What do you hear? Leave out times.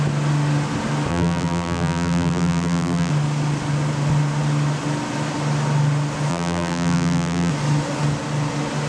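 Engine of a motorboat running steadily at cruising speed: a constant low hum, with a rush of wind and water over it.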